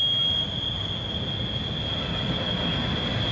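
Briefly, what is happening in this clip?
Double-stack intermodal freight cars rolling past with a steady low rumble of wheels on rail.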